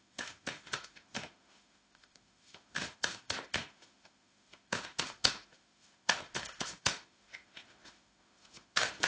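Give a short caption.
A deck of Arthurian oracle cards being shuffled by hand.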